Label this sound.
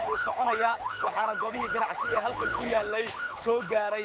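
siren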